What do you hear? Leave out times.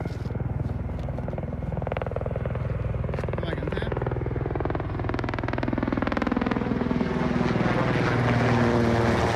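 Helicopter flying low overhead.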